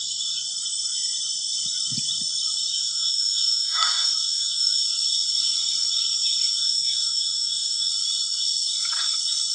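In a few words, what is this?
insects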